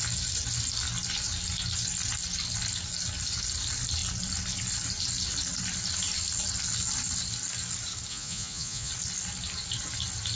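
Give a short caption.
Sliced ham and pork belly sizzling in a hot grill pan: a steady hiss crackling with small fat pops, over a low steady hum.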